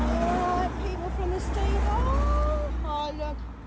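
A person's voice making long, drawn-out vocal sounds with held and gliding pitches, which fade about three and a half seconds in, over heavy low wind rumble on the microphone.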